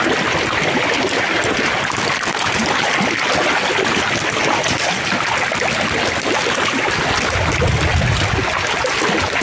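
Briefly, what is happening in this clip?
Shallow water trickling and flowing across the mud of a drained shrimp pond, with many small clicks and pops.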